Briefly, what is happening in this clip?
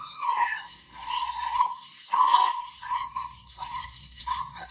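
Desi dog puppy crying with a run of about eight short whining yelps, each sliding down in pitch, while tap water runs over it. These are cries of fear at being bathed, which the family hears as the puppy saying 'mummy'.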